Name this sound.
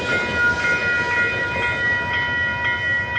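train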